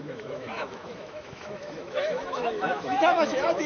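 Several voices calling and shouting over one another, getting louder from about halfway.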